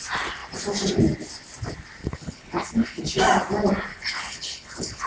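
Indistinct murmuring voices and soft shuffling from a room full of children, fairly quiet, with a louder voice-like sound right at the start.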